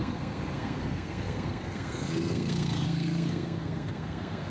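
A motor's steady low hum that swells up about halfway through and fades away again, over a background of noise.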